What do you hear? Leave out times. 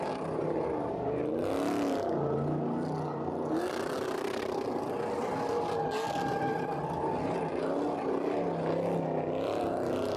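Several pickup trucks doing burnouts at once: engines revving hard and held high while the rear tyres spin on the pavement. This is a continuous, loud mix of overlapping engine notes that rise and fall, with tyre noise underneath.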